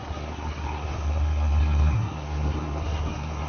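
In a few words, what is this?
tractor engine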